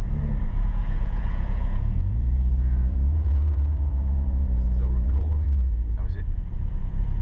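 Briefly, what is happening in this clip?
Ford Sierra Sapphire RS Cosworth's turbocharged 2.0-litre four-cylinder engine heard from inside the cabin while driving. The revs fall and rise several times over steady road noise.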